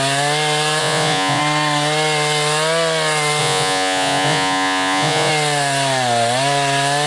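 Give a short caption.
Husqvarna 440 two-stroke chainsaw at full throttle cutting through a thick log, its engine pitch sagging and recovering over and over as the chain loads up in the cut.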